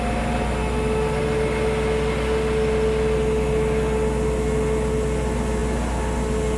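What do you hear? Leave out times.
KATO NK-3600 truck crane's diesel engine running steadily under load while hoisting a heavy tunnel boring machine part.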